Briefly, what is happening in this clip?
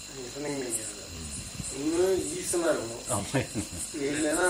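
Crickets chirping in a steady, even rhythm of faint high chirps.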